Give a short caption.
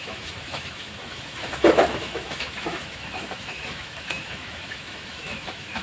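Krupuk crackers frying in hot oil in a wok over a wood fire.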